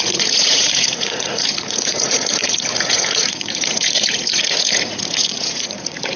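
Water poured over a whole raw chicken, splashing and dripping onto the ground as it is rinsed and rubbed clean by hand. The splashing dies down near the end.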